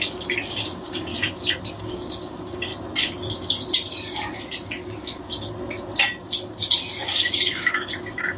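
Tofu deep-frying in hot oil in a steel wok: a steady sizzle full of quick crackles and pops, over a steady low hum.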